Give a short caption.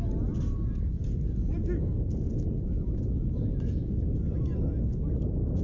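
Steady low rumble of wind buffeting the camera microphone, under distant voices and shouts from players and spectators.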